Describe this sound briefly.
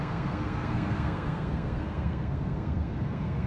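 Steady low rumble of the car ferry Osado Maru's engines and machinery, heard from its upper deck.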